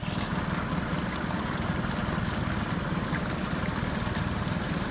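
Small waterfall splashing down a rock face: a steady hiss of falling water over a steady low rumble.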